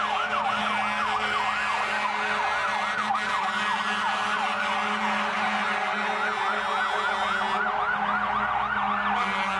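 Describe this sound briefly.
Several fire trucks' sirens sounding at once, overlapping slow wails rising and falling at different pitches.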